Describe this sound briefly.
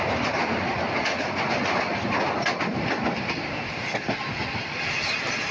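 Millat Express passenger train running at speed, heard from inside a coach: a steady rush of wheels on track with scattered clicks of the wheels over the rails.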